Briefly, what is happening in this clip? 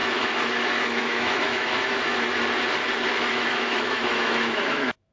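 Electric mixer grinder running at full speed, grinding soaked fenugreek seeds with their soaking water into a thick batter.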